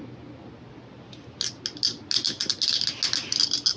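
Two dice shaken in cupped hands, rattling in a quick run of small clicks that starts about one and a half seconds in.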